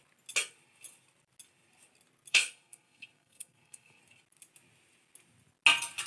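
A few sharp clinks of utensils and hands against an aluminium pressure cooker while chopped vegetables go in, with faint ticks in between. The loudest clink comes about two and a half seconds in, and two more come close together near the end.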